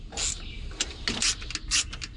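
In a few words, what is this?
hand tools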